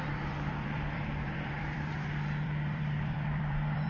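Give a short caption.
Road traffic.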